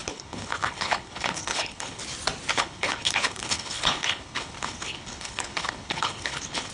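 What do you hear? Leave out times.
A deck of fortune-telling cards being shuffled by hand: quiet, irregular flicks and slides of card edges against each other, with a few sharper snaps.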